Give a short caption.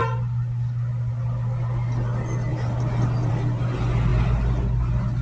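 Road vehicle going by.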